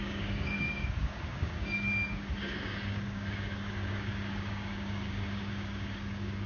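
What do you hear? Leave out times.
Steady low electrical hum from coin-operated kiddie rides, over a noisy shop background.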